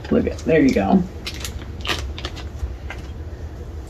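The wrapper on a small piece of cheese being peeled open and handled, a few sharp crinkling clicks and faint rustles, after a short laugh in the first second.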